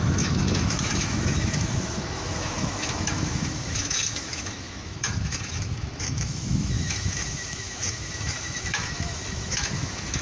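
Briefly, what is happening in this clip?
Town street traffic: steady engine and tyre noise of motor vehicles.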